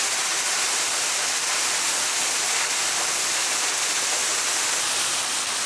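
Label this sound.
waterfall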